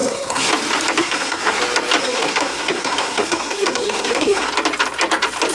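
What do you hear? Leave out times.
A calf sucking milk from a rubber-teat feeding bottle.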